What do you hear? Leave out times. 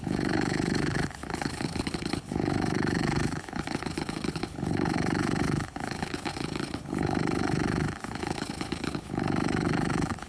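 Black-and-white tuxedo house cat purring steadily while being stroked.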